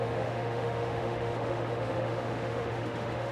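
Steady low hum with an even hiss over it; nothing else happens.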